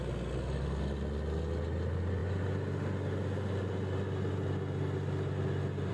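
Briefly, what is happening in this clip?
Truck-mounted borewell drilling rig running steadily under load: its engine and compressor drone, with a continuous rush of compressed air blowing wet cuttings out of the borehole.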